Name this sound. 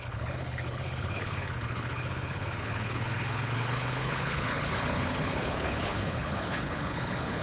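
motorcycle engine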